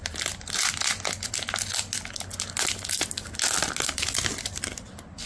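A trading-card pack wrapper being torn open and crinkled in the hands: irregular crackling and rustling, with louder tearing bursts at uneven moments.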